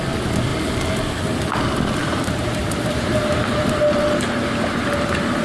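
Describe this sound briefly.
Wood fire crackling under a pot of steaming water: a steady hiss with scattered small crackles.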